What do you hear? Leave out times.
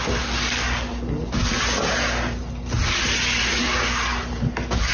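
Fast-food paper wrapper rustling and crinkling as it is folded and swept across a tabletop. The noise comes in long stretches with a couple of short pauses and a few light taps.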